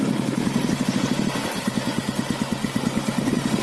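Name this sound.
motorcycle engine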